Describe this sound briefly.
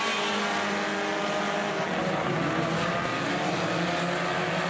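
A pack of front-wheel-drive Stinger-class race cars racing together, many engines at high revs overlapping, their pitches rising and falling as the drivers lift and get back on the throttle.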